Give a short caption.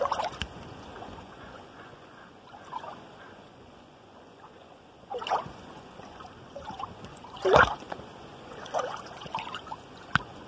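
Shallow water lapping and sloshing in small, irregular splashes.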